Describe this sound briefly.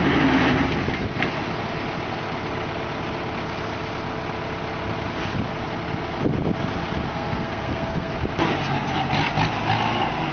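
Ten-wheel dump truck's diesel engine revving up and down repeatedly as the truck tips its bed and strains in mud, with a few short sharp noises along the way.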